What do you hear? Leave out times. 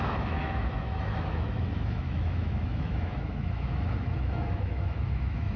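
Jet airliner engines heard across the airfield: a loud, steady rushing noise with a deep rumble underneath.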